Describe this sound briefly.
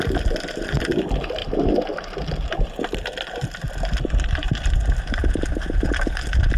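Underwater water noise heard through an action camera's housing, a low rumble with frequent small clicks and knocks as a speared fish is handled on the spear shaft and line, over a faint steady hum.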